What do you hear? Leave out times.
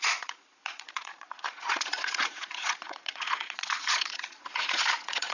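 Clear plastic blister packaging on a card backing crinkling and crackling as it is pried and pulled open by hand, in irregular bursts with a couple of short pauses.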